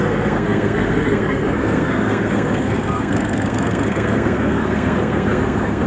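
Tractor-powered multi-crop thresher running: a steady engine drone under an even mechanical whirr.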